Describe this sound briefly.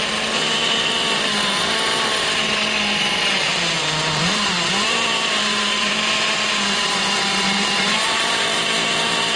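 Thunder Tiger Pro-18BXS two-stroke nitro engine of a 1/10 RC monster truck running at a steady high pitch, sagging and picking up again a few times.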